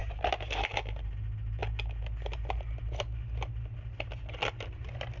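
Irregular clicks and crackles of objects being handled and rustled close to the microphone, over a steady low hum.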